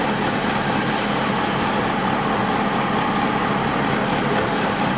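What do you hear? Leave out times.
LAV III armoured vehicle's diesel engine running steadily, heard from inside the hull as a constant loud drone with a steady hum.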